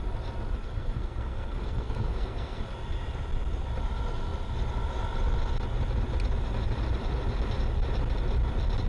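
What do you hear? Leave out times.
Steady rush of wind buffeting the microphone while riding a Yamaha NMAX 155 scooter at road speed, with its single-cylinder four-stroke engine running under the wind noise.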